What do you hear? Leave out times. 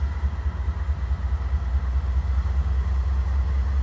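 Diesel-electric freight locomotives rumbling as they approach and pass at close range, with a steady whine over the engine sound.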